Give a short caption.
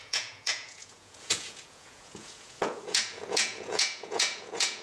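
Sharp knocks from tapping an engine hoist's caster wheels to turn them and steer the loaded hoist. A few scattered taps come first.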